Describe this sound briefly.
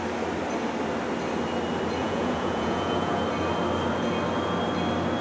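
NJ Transit commuter coaches rolling past close by: a loud, steady rumble and clatter of wheels on rail, growing slightly louder. A faint thin whine rises slowly in pitch through it.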